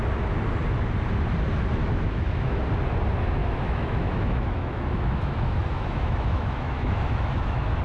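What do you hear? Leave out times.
Car driving: steady road noise, a low rumble with an even hiss over it.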